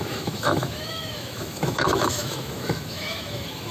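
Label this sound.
animal call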